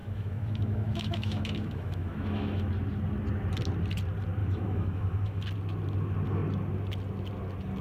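Chickens pecking and scratching at dry dirt close by, giving irregular sharp taps and crackles, over a steady low hum.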